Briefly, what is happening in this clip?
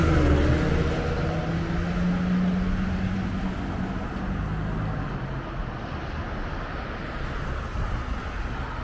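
A heavy pickup truck towing a trailer loaded with a mini excavator drives close past.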